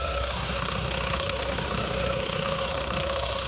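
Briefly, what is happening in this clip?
Petrol pressure washer with a 6.5 hp engine running steadily while spraying a high-pressure jet, a constant high whine over the engine's drone.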